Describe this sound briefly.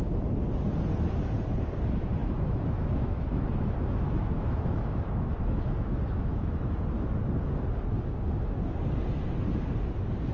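Steady low rumble of road and wind noise from a moving car.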